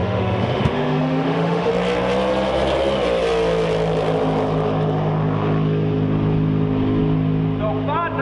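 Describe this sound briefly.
Two Outlaw 10.5 drag cars' big V8 engines running at the starting line.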